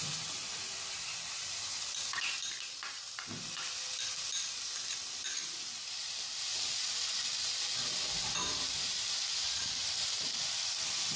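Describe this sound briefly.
Chopped tomatoes going into a hot non-stick pan of fried onions and spices, sizzling steadily. A spoon clicks sharply against the bowl several times while scraping the tomatoes out.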